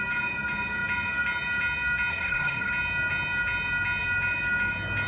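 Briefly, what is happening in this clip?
Railroad grade crossing bell ringing in a steady repeated rhythm while a train rolls through.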